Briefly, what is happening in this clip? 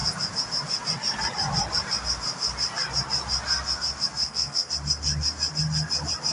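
Insects trilling steadily in a high, fast-pulsed chirring.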